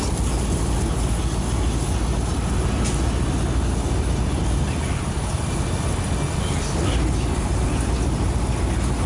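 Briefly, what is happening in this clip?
Steady low rumble of a moving "Moskva" river passenger boat: engine drone mixed with wash and wind noise.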